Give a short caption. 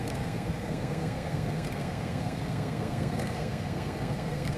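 Steady low drone of a Yak-40 flying testbed's two Honeywell TFE731-5B turbofan engines as the aircraft flies in on approach with its landing gear down.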